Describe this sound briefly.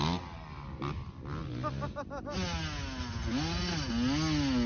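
Small two-stroke dirt bike engine running and being revved.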